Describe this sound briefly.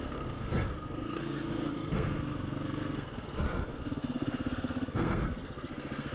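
KTM 350 EXC-F single-cylinder four-stroke dirt bike engine running at low, varying revs on a rough trail. About a dozen sharp knocks and clatters from the bike come at irregular intervals.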